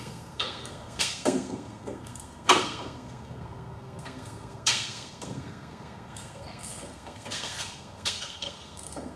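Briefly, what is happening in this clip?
Irregular metallic clicks and knocks from a long bar working the threaded carrier-bearing adjusters of a rear differential. The bar loosens one adjuster and tightens the other to push the carrier into the pinion and set backlash.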